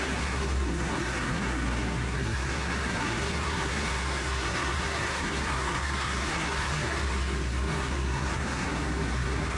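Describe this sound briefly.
Boat engines running under way, their pitch rising and falling several times, over a steady rush of water and wind.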